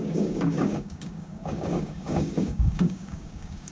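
Scraping and rubbing handling noises in several short bursts, from hands working on boat wiring.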